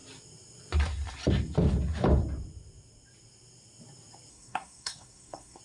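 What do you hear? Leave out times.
Kitchen things being handled on a counter.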